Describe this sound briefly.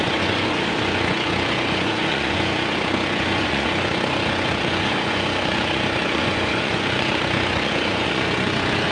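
Engine of a motorized outrigger boat (bangka) running steadily while under way, a loud, even drone.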